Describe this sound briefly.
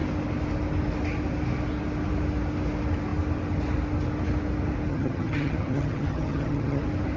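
Steady hum of a Kawasaki & CRRC Sifang CT251 metro train standing at a platform with its doors open, its onboard equipment running with a constant low tone.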